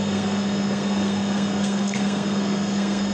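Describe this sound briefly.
Hands-on eating of sticky chicken pieces: soft wet squishing and chewing with scattered small clicks of fingers and bones against the plate.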